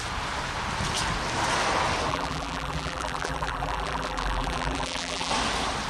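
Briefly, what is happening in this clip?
Outdoor noise of wind and passing street traffic, with patches of hissing and rustling and a few clicks as sand is poured from a bag onto driveway ice.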